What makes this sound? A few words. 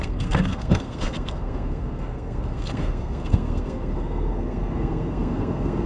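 vehicle engine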